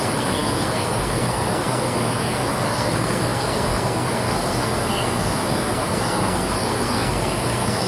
桃米巷, 埔里鎮桃米里 - Bird calls
In the morning, Bird calls, The sound of water streams
Zoom H2n MS+XY
Nantou County, Puli Township, 桃米巷11-3號